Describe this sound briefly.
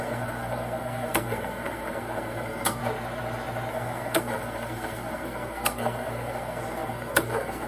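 Screen-separation machine running.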